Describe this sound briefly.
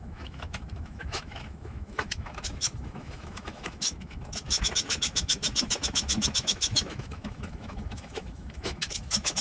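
Hand ratcheting screwdriver turning small machine screws: scattered light clicks and taps.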